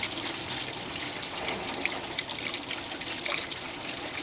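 Engine coolant pouring out of the opened electric thermostat housing on a Range Rover L322's BMW M62 V8 and splashing down into a catch receptacle, a steady trickling gush: the cooling system draining once the housing is unbolted.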